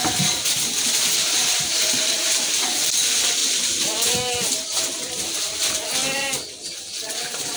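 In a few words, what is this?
goat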